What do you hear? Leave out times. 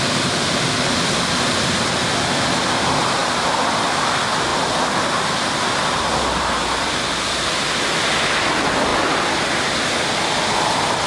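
Aquarama Stargate S111 rollover car wash running over a car, a loud, steady rushing noise that swells gently now and then as the gantry travels along the car.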